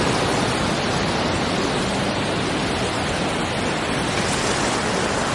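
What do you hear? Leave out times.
Sea waves.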